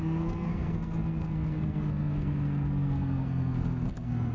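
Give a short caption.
Yamaha MT-09 SP's inline three-cylinder engine heard on board at steady riding speed. Its note rises and falls slowly with the throttle, with a few brief dips in pitch along the way.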